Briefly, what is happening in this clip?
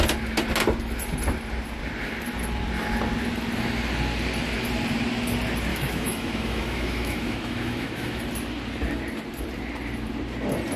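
Keys jangling as someone walks.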